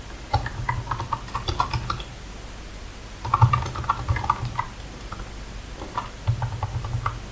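Typing on a computer keyboard: quick runs of faint key clicks in three bursts, with short pauses between them.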